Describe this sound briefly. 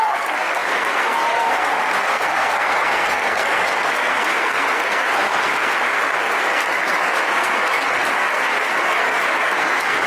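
Audience applauding steadily.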